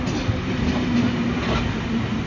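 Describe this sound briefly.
Intercity double-deck electric passenger train running past close by, a steady rumble with wheels clicking over rail joints and faint thin squeal tones.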